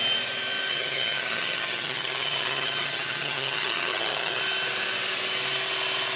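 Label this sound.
hand mixer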